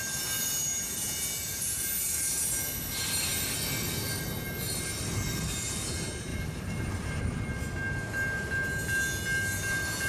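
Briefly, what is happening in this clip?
Double-stack intermodal container train rolling through the crossing.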